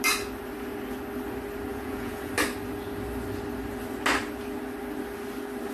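A metal spoon knocking against a black cooking pot three times while kimchi is stirred and fried, over a steady low hum.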